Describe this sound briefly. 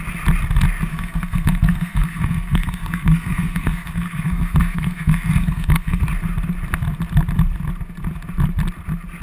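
Mountain bike rattling and thumping over a stone-flagged path: a continuous rumble broken by many irregular knocks as the wheels hit the flags, heard through a helmet-mounted action camera.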